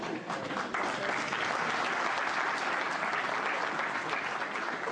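Live audience applauding, a dense patter of many hands clapping that thickens about a second in.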